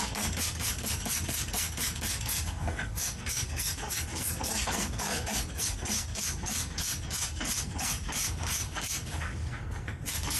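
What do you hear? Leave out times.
Carpet pile being groomed by hand.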